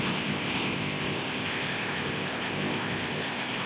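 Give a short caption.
Heavy rain falling steadily, a dense even hiss with no breaks or single drops standing out.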